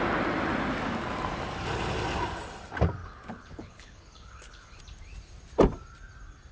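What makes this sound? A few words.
car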